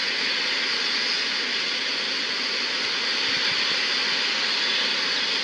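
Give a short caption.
Steady hiss and rolling noise heard from inside a moving vehicle.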